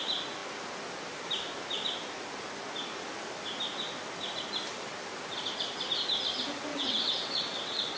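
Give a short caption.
Baby chicks peeping.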